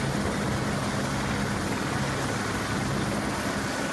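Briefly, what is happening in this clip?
Helicopter turbines and rotors running steadily: a Sikorsky S-76 lifting off and flying away, mixed with a nearby AS350 AStar single-engine helicopter idling with its main rotor turning. It is a loud, even din, with a high turbine whine over a low rotor beat.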